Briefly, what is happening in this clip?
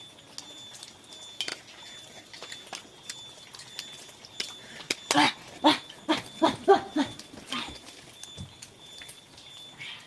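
An animal calling.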